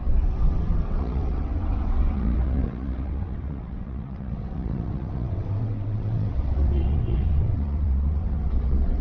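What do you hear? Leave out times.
Yamaha NMAX scooter's single-cylinder engine running at idle on an aftermarket Pitsbike racing ECU being tuned from a laptop, its speed rising and falling slightly.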